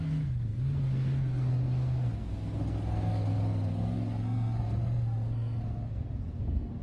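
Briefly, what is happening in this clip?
Off-road race vehicle engine running.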